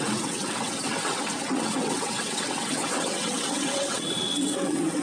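Namak pare deep-frying in oil in a steel kadhai on a low flame: a steady, quiet sizzle and bubbling of the oil, with the pieces stirred by a wooden spatula.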